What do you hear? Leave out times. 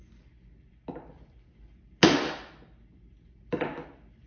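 Hammer blows on a tool held against the rim of an ATV tire and wheel.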